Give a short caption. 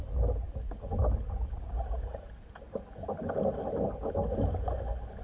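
A plastic sit-on-top kayak being pushed off and paddled: irregular paddle splashes and knocks on the hull, over a low rumble of wind on the camera microphone.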